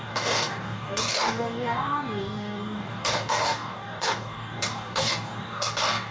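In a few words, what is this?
spatula and pan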